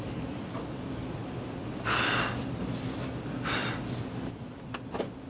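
Pop rivets being dropped by hand into drilled holes in an aluminum wing skin, making a few light clicks in the last seconds. Two short breathy hisses come earlier, about one and a half and three and a half seconds in, over a low steady hum.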